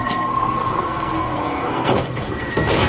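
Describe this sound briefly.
Sliding doors closing: a steady warning tone with beeping.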